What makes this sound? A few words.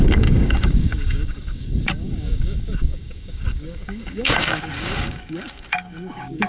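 wind noise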